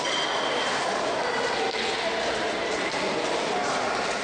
budapest, Nyugati pályaudvar, west station
station atmo with announcements and train noises
international city scapes and social ambiences